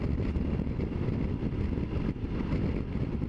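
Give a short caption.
Yamaha Super Ténéré 1200 parallel-twin motorcycle at a steady cruise, engine running evenly under a constant rush of wind and road noise.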